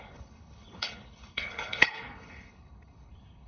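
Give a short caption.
Metal field gate being shut and latched.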